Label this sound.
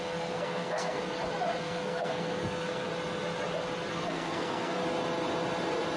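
leaf blower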